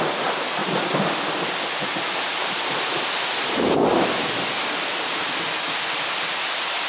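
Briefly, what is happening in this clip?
Steady rain hiss of a night thunderstorm with short claps of thunder.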